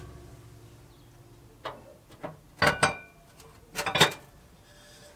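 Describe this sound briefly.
Cast iron Dutch oven being set upside down on a wire oven rack.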